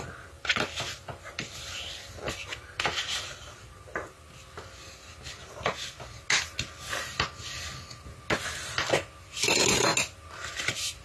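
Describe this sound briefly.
Red cardstock being handled and folded on a grid mat: irregular paper taps, slides and rustles.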